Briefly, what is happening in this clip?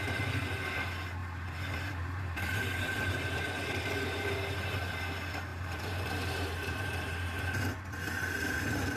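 Hand-held chisel scraping and cutting a spinning wooden spindle on a wood lathe: a steady rasping cut over a steady low hum, with the cut easing off briefly a few times.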